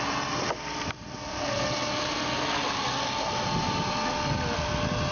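Align T-Rex 250 electric RC helicopter's motor and rotor whining steadily in flight, its pitch drifting a little as the throttle changes, over a loud, steady rush of noise. The loudness drops sharply twice about a second in.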